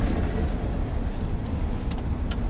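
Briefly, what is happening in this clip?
Road noise inside a moving vehicle: a steady low rumble of tyres and engine, with a few faint clicks.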